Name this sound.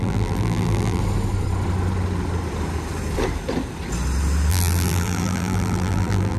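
diesel engine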